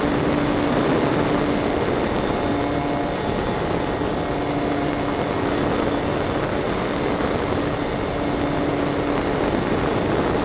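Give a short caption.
Steady rush of air with a propeller hum that drops out and comes back several times: a radio-controlled electric motor glider in flight.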